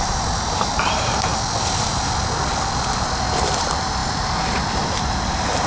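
A steady chorus of insects chirring without a break, over a low, even rumble, with a couple of faint clicks a little over half a second in.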